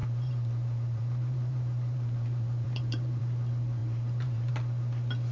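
A steady low hum, with a few faint clicks of a knife against a plate as food is cut on it.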